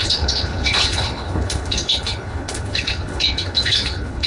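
Hot cooking oil crackling and spitting irregularly in a wok as it heats, over a steady low hum.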